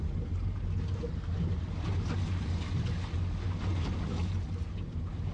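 Wind buffeting the microphone and sea water washing against a small boat's hull, over a steady low hum. A few brief rushes of water or wind come between about one and a half and four seconds in.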